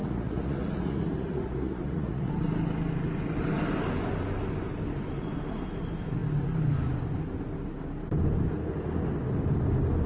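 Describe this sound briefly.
Engine and road noise heard from inside the cab of a slowly moving vehicle in traffic.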